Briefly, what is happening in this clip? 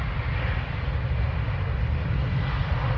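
Aer Lingus Airbus A330's jet engines at takeoff power on the takeoff roll.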